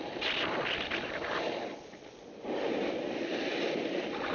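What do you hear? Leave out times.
Skis sliding and scraping over packed snow during a downhill run, with wind buffeting the helmet-camera microphone.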